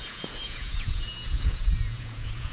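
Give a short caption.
Several birds calling.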